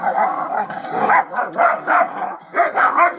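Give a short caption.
Dog barking: a fast, run-together string of barks.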